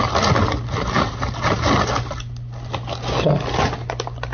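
Crinkling plastic potato chip bag as wavy potato chips are shaken out of it onto a paper towel. The rustling is busiest for the first two and a half seconds or so, then thins to scattered crinkles.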